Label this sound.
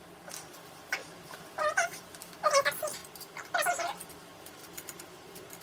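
cat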